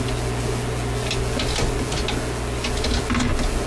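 Light mechanical clicks and clacks from a record player's control and speed-change linkage being worked by hand, with a louder clunk about three and a half seconds in, over a steady low hum.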